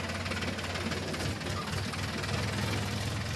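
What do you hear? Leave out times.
Sonalika tractor's diesel engine running at a steady, even speed while the tractor drives along.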